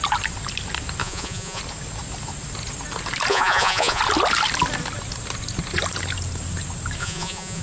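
Shallow muddy water splashing as a crab is rinsed by hand, a few small splashes first, then a burst of heavier swishing and sloshing near the middle.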